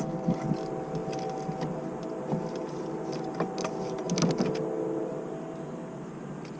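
A steady motor hum from the small boat, with sharp clicks and knocks from fishing tackle being handled, the loudest right at the start and again about four seconds in.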